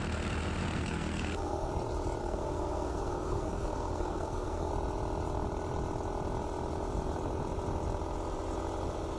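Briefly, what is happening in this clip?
Mini bike's single-cylinder Predator 212-based engine, governor deleted, held at full throttle on a top-speed run.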